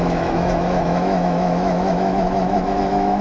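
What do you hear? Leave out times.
Citroën C2 R2 rally car's four-cylinder engine heard from inside the cabin, running hard at high revs.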